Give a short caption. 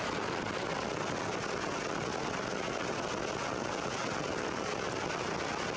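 Heavy rain pouring steadily onto forest foliage: an even, unbroken hiss that never lets up.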